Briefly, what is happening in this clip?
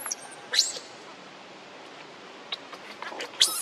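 Baby macaque crying.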